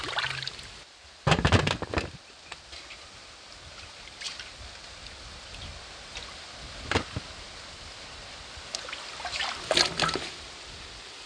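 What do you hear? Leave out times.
Water splashing and trickling, heard in several separate noisy stretches with abrupt breaks between them.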